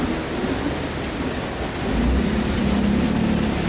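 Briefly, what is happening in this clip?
Outdoor street ambience.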